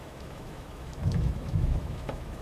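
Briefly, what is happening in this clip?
Steady rain during a thunderstorm.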